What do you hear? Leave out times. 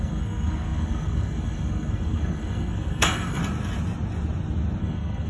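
A steady low rumble.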